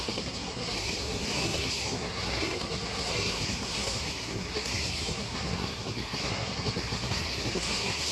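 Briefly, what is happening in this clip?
Indian Railways train rushing past at speed, a loud, dense rumble.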